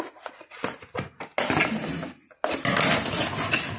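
Plastic toy doll crib being pulled out of its cardboard box: a run of light knocks and clicks, then two longer stretches of cardboard scraping and rustling.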